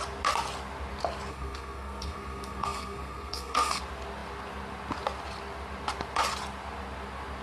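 A spoon clinking against a plate while someone eats: a handful of short, sharp clinks at irregular intervals.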